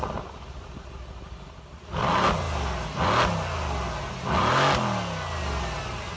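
Mercedes-AMG C63 S 4.0-litre twin-turbo V8 exhaust, loud at first and settling to idle, then revved three times about a second apart, the third rev held a little longer.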